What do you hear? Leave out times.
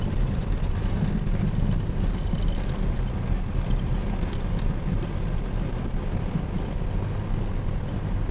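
Four-wheel-drive vehicle driving slowly on a snowy road.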